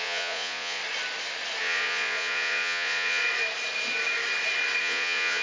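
Lionel O gauge model freight trains running on three-rail track: a steady rolling rumble and clatter of wheels, with motor whine as a steady tone that grows stronger about one and a half seconds in.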